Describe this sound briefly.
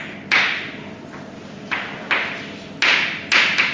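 Chalk writing on a blackboard: an irregular run of sharp taps and short scratchy strokes as an equation is written out, each stroke fading quickly.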